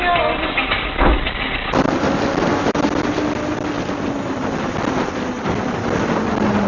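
A single sharp bang about a second in, from the aftermath of a road crash. Then steady road and wind noise inside a moving car, with an engine hum that slowly falls in pitch.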